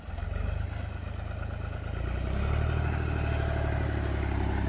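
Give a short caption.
New Holland Ghazi tractor's diesel engine running steadily under load while pulling a disc harrow through grassy soil.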